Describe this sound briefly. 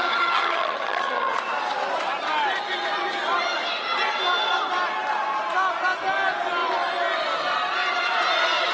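Boxing crowd in an arena: many overlapping voices shouting and calling out, a steady din with some cheering.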